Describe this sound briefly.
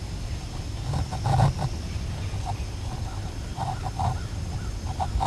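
Short animal calls, about a dozen at uneven spacing, over a low rumble.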